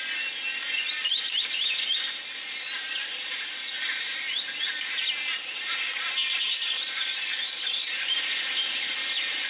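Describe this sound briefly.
Birds calling in a busy chorus of many short chirps and several clear downward-sweeping whistled notes, over a steady insect-like hum.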